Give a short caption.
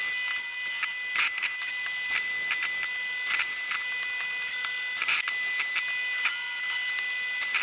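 Bench belt-and-disc sander running as a cherry log is sanded against it: a steady motor hum under the rasp of wood on the abrasive.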